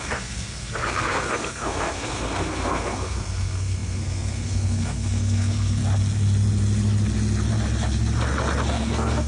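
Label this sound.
pressure washer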